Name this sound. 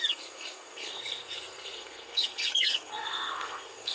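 parakeet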